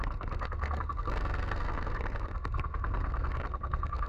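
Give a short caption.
Outrigger fishing boat's engine running steadily under way, with wind rumble on the microphone and the hull splashing through rough waves.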